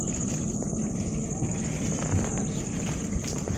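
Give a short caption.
Steady high-pitched drone of insects, with a fainter steady trill lower down and a low rumble underneath.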